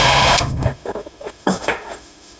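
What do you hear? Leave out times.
A small electric machine cleaning a brass clock wheel runs with a steady low hum.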